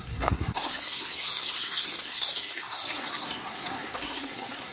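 Footsteps on a dirt trail for under a second, then a shallow creek trickling steadily over rocks.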